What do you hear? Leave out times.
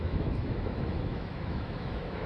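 Jet aircraft engine running with a steady high whine.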